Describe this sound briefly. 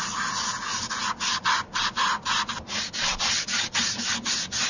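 Cotton ball on a stick scrubbing dye remover into a black leather shoe to strip the old finish, in brisk back-and-forth rubbing strokes.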